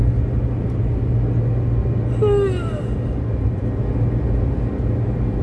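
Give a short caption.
Steady low rumble of road and engine noise heard inside a car cruising at highway speed.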